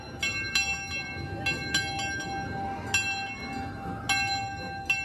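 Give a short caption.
Small steam locomotive venting steam with a steady hiss.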